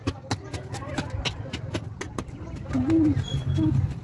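Sharp, irregular clicks and cracks, a few a second, as a bamboo pole is split lengthwise into slats with a machete. A dove coos briefly about three seconds in and again near the end.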